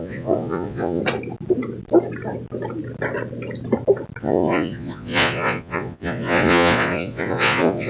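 Two-week-old puppies wrestling and mouthing each other, with small high squeaks and whimpers among the rustling of the blanket and wet mouthing sounds.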